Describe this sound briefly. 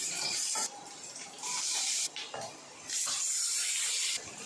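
Onions and tomatoes sizzling in hot oil in a stainless steel kadai, with a steel spoon stirring and clinking against the pan. The sizzle comes and goes in several separate spells.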